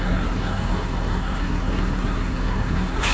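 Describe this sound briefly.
Compact excavator running steadily.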